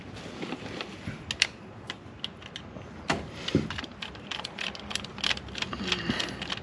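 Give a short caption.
Irregular metallic clicks and taps from small hardware and hand tools being handled while a ground wire and lug are fitted into a metal electrical box.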